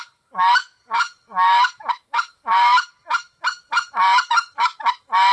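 Short-reed goose call blown to imitate a white-fronted goose: a string of about fifteen honking calls. Some are longer notes that start low and break up into a high cluck, mixed with short quick clucks. This is clucking alternated with the low note.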